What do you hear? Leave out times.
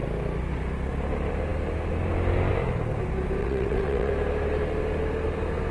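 A motorcycle engine heard while riding, with road and wind rush.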